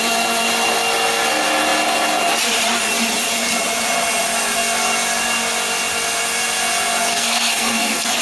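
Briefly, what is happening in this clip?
Motor-driven gyroscopic inertial thruster running with its weighted arms spinning.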